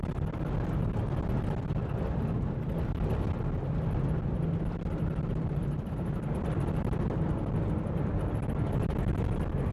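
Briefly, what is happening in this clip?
An old car driven hard on a dirt road, heard from inside the cabin: a steady, loud engine and road rumble with a constant rough, jolting texture.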